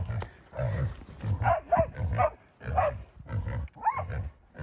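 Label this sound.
pig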